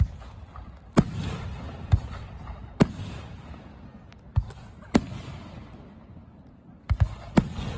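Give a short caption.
Aerial fireworks shells bursting overhead: about a dozen sharp bangs at irregular intervals, some of them deeper, duller thuds, with a crackling hiss trailing several bursts.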